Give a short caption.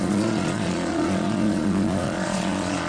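Supercharged V8 of a Holden VL Commodore held at high revs during continuous donuts.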